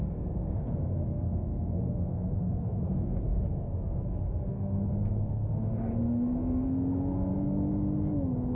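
Ferrari 296 GTB's twin-turbo V6 running at speed over steady road and wind noise. About five and a half seconds in, its pitch climbs steadily under acceleration, then drops suddenly near the end on an upshift.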